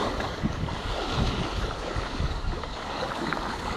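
Wind rushing over the microphone, with small waves lapping against the rocky shore.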